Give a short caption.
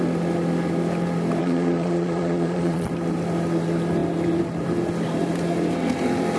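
Small outboard motor running at a steady pitch as it pushes an inflatable dinghy along, heard from aboard, with water and wind noise.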